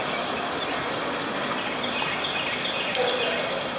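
Steady, faint outdoor background hiss with a small click about three seconds in.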